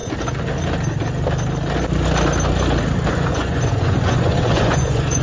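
Motorcycle engine running under load on a steep hill climb, getting a little louder about one and a half seconds in.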